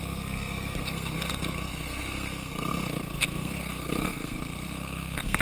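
Dirt bike engine running at low revs, blipped up briefly twice, about three and four seconds in, with a few sharp clicks and clatters.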